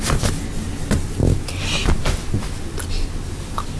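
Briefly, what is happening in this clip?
Irregular light taps and clicks with a few brief rustles, from hands moving close to the microphone.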